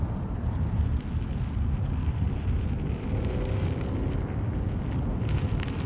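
Steady low rumble of wind on the microphone, with a faint rising whine around the middle as a Onewheel electric board rolls up the concrete path and passes close near the end.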